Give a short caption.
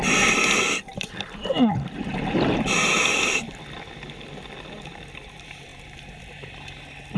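Underwater scuba breathing through a regulator.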